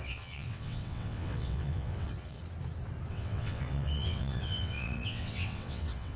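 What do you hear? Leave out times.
Scarlet-headed flowerpecker calling.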